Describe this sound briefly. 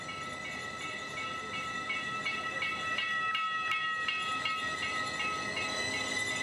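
Rhaetian Railway Bernina Line train running slowly, its wheels squealing with several steady shrill tones over the rolling rumble.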